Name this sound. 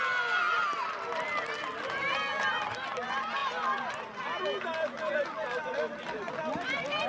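crowd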